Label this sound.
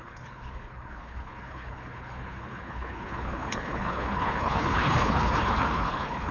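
car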